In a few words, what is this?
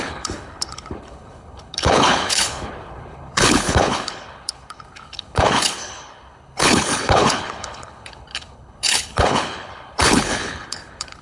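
shotgun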